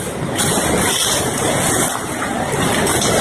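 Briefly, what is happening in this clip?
Footsteps and rustling through dry leaf litter and twigs on the forest floor, swelling and fading with each step, with a few sharp crackles.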